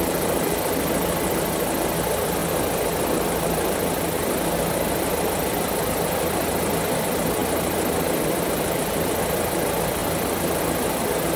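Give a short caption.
Steady, loud drone of a small aircraft's engine and propeller, heard from inside the aircraft in flight.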